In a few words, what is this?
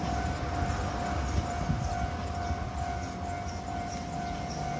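level crossing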